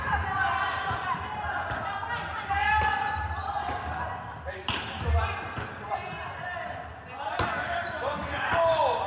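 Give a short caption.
Volleyball gym din: many overlapping voices calling and chattering, with repeated thuds of volleyballs being hit and bouncing on the hardwood floor, echoing in the large hall.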